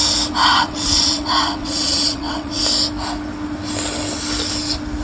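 Close-miked mouth sounds of a person eating: a string of short hissing sucks and sniffs, about two a second, fading near the end, over a faint steady hum.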